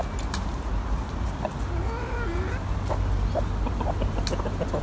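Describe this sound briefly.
Chickens clucking quietly: scattered short clucks over a steady low background rumble.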